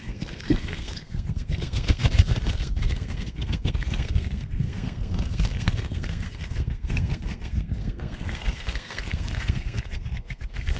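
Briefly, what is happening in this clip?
Gloved hands rubbing and scrunching fast and hard close to a microphone: a continuous crackling, scraping rustle that rises and falls with the hand strokes, with a low rumble underneath.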